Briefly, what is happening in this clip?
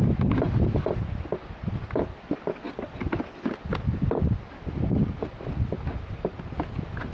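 Irregular plastic clicks and knocks from a white HRC fuse holder's housing and parts being handled and pushed into place.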